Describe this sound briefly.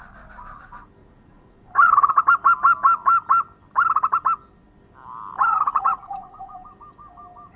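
Zebra dove (perkutut) cooing.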